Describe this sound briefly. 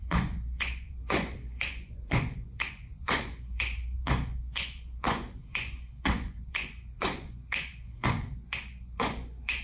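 Body percussion by one person in a steady rhythm.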